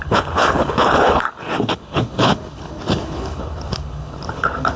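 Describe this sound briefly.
A string of short crackling, rustling handling noises from a plastic bottle and cup being handled at close range.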